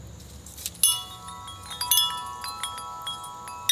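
Tubular metal wind chimes stirred by the wind, several clear tones ringing and overlapping, with fresh strikes about a second in, about two seconds in and near the end, over a low steady rumble.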